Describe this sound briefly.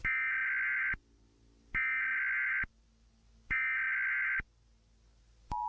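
Emergency Alert System tones.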